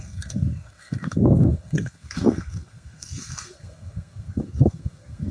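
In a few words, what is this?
thumps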